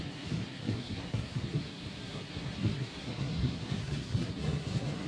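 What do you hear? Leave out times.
Strong wind buffeting the microphone, irregular low rumbling gusts over a steady hiss.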